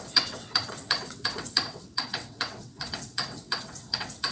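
Lathe slide handwheel being cranked, giving short, sharp clicks at a steady pace of about three a second as the slide travels.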